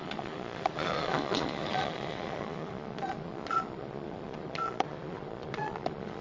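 Mobile phone keypad tones as a number is dialled: about six short beeps at uneven intervals, some with faint button clicks.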